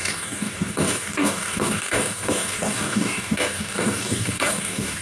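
Spatula scraping and tapping around a stainless-steel kadai, in a rapid, even run of strokes, while chopped onion, carrot, green chillies and curry leaves fry in hot oil with a steady sizzle underneath.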